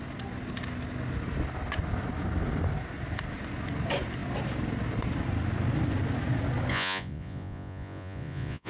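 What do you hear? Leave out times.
Metal parts clinking and knocking as they are handled, over a low steady hum.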